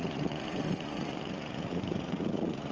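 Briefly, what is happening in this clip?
Lawn mower engines running steadily in a continuous drone, with wind gusting across the microphone.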